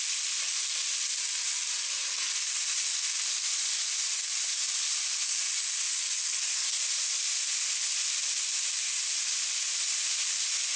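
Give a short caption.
Freshly washed, still-wet rice sizzling steadily in hot oil in a metal pot as it is stirred and fried.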